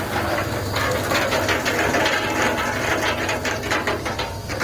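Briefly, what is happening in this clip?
Hazelnut roasting and peeling machinery running.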